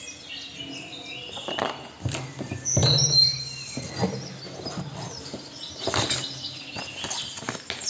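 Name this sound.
unboxing handling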